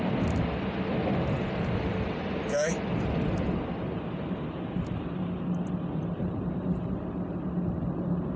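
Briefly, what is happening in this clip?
Steady road and engine noise heard inside a moving car's cabin as it climbs out of a highway tunnel.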